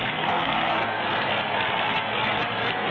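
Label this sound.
dragster engine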